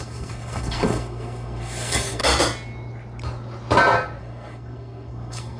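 Short, sharp sniffs and hissing breaths, about five in all, the loudest about four seconds in, from someone eating fried rice vermicelli made very spicy with hot chili, her nose running from the heat.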